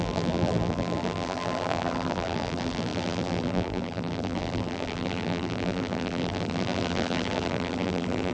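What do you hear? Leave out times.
Steady rumble of a car driving along a paved street, road and tyre noise mixed with wind buffeting the microphone.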